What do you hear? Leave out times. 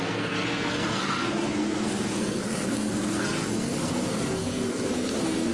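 A pack of winged sprint cars racing on a dirt oval, several engines revving at once, their pitch rising and falling as the cars work round the track. Loud throughout.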